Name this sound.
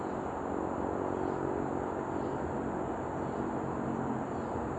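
traffic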